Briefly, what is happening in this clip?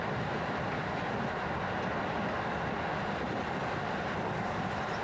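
JR 205 series 'Iroha' electric train running at speed, heard from inside the car: an even running noise of wheels on rail and the train's motion, with no changes.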